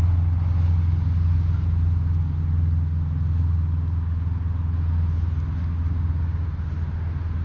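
Steady low rumble of road traffic from a nearby street, an unbroken drone with a faint hiss above it.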